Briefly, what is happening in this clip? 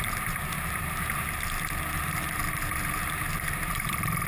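Vehicle driving along a road, filmed from outside: a steady low rumble of wind and road noise, with a faint engine tone that rises and falls.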